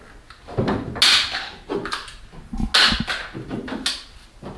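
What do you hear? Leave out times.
Woodworking clamps being released from a freshly glued wooden boat rail and set down on the plywood deck.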